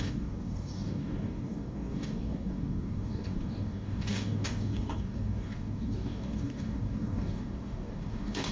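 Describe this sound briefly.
Wheelchair rocking on aluminium rocking tracks, its metal frame and the tracks giving a few light clicks and clinks.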